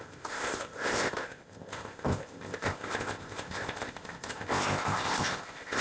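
Cardboard packaging being handled and pulled apart: irregular rustling and scraping with a few light knocks as the carton is worked off the plastic tackle box.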